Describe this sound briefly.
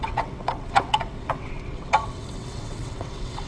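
Open-end wrench clicking and tapping against the metal fuel line fitting of a high-pressure fuel pump as the fitting is worked loose, a dozen or so irregular sharp clicks. A faint steady hum runs underneath.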